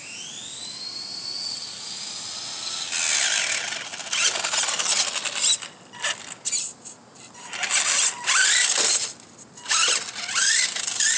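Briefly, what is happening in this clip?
Radio-controlled cars running on asphalt.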